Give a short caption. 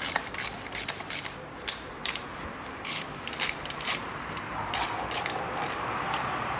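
Hand ratchet wrench clicking in quick runs with short pauses as it is swung back and forth, driving bolts on a manual gearbox's cover housing.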